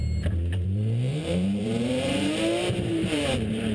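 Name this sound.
car engine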